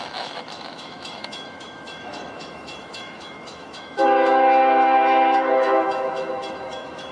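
Air horn of an approaching diesel freight locomotive sounding one blast of about two and a half seconds, a chord of several notes, starting about three and a half seconds in and then fading. Under it runs the steady low rumble of the train's locomotives.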